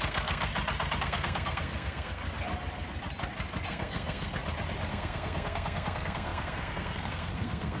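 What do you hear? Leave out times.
Diesel engine of a homemade three-wheeled công nông truck, fitted with a 40 hp engine, running with a rapid steady chugging as it drives off.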